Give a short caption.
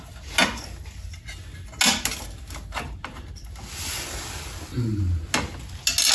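Scattered clicks, taps and rubbing of metal and plastic parts being handled as a fork-mounted wind deflector is fitted to a motorcycle's front fork.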